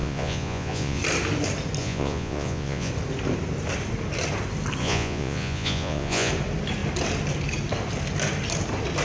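Irregular clicks and knocks of chess pieces being set down and chess clocks being pressed at many boards during blitz games, over a steady low hum. The sharpest knocks come about a second in and again about six seconds in.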